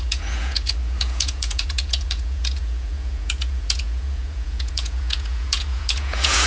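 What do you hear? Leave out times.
Keystrokes on a computer keyboard: irregular, sharp clicks as text is typed, some close together and some with pauses between. Under them runs a steady low hum.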